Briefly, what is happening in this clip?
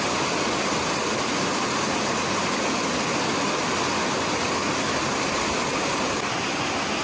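Shallow rocky stream rushing over boulders in small rapids.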